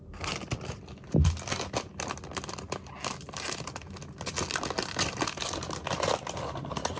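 LEGO Super Mario Series 2 blind-bag packaging being torn open and crinkled by hand, a dense run of crackling and rustling, with one sharp low thump a little under one and a half seconds in.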